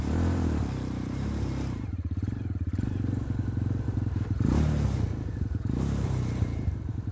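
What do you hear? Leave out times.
Jinling 250cc ATV's single-cylinder four-stroke engine running under load off-road, revs rising and falling over rough ground.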